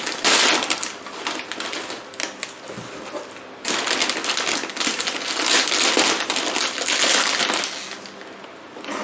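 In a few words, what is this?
plastic packaging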